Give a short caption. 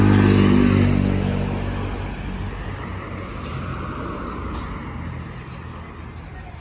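Motor vehicle engines from passing road traffic: a steady low drone.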